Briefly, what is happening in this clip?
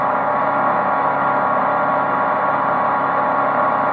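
Original MerCruiser 140 hp 3.0 L four-cylinder inboard engine running steadily while the boat is under way, heard inside the cabin as an even hum.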